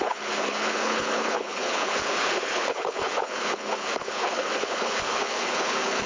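Off-road race vehicle's engine running hard inside its open caged cab, heard under a loud din of wind and drivetrain noise, with frequent sharp, irregular knocks and rattles.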